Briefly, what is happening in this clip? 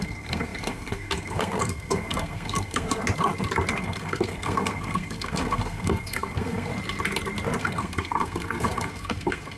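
Metal spoon stirring thick blended fruit juice in a mesh strainer: pulpy liquid sloshing and dripping through, with many small irregular clicks of the spoon, over a faint steady hum.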